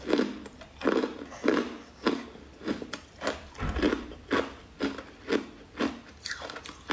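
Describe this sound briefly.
Close-miked eating sounds.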